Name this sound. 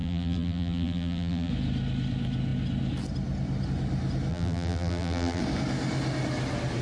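train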